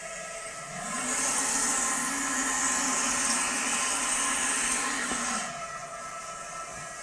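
Steady test sound from a sound source inside a bucket: several steady tones over a hiss, muffled by a sample of Vibrex 6 mm foil-faced foamed-rubber insulation laid over the opening. About a second in it becomes louder and brighter as the bucket is uncovered, then drops back to muffled near the six-second mark when another insulation sample covers it.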